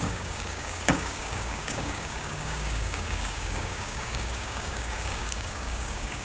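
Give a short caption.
Squash and greens sizzling in a stainless steel frying pan while being stirred with a slotted spatula, which knocks against the pan now and then with sharp clicks.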